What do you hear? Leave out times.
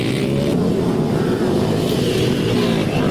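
Several dirt bike engines revving hard as the motorcycles accelerate through a turn on loose dirt, their pitch rising and falling.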